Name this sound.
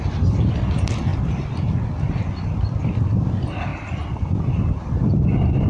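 wind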